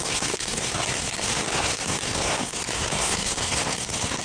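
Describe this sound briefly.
Continuous rustling and crunching as a person crawls over snow and spruce boughs into a lean-to shelter.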